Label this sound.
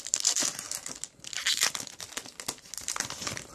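foil wrapper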